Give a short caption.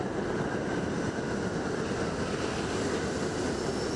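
Metro train pulling into an underground station: a loud, steady rumble of wheels on rail.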